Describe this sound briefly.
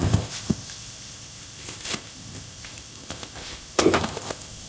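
Groceries being handled on a counter.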